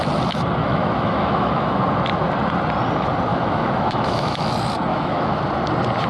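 Steady outdoor traffic noise with a tram approaching along the track, and a few faint clicks.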